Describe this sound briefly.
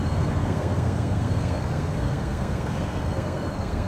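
Steady low background rumble of an outdoor recording.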